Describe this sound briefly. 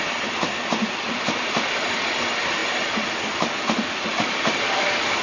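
ICE high-speed train departing.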